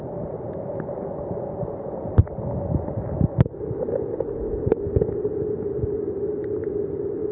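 Underwater sound: a steady low hum with a few sharp clicks, the two loudest about two and three and a half seconds in.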